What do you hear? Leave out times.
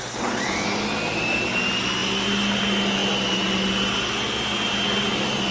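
Central vacuum running, with a steady rush of suction air through the hose.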